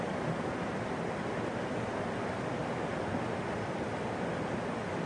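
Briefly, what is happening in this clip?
Steady rush of flowing creek water, an even noise that does not change.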